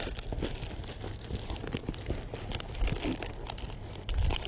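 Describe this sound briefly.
Rustling, scuffing and small clicks of clothing and fishing gear being handled close to a chest-worn camera.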